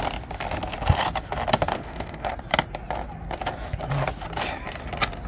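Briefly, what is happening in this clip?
Clear plastic blister packaging of a toy being handled, crinkling and crackling in irregular clicks.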